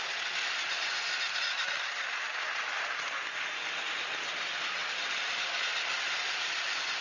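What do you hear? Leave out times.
Plarail battery toy train, its motor swapped for a Tamiya Ultra-Dash motor, running on plastic track.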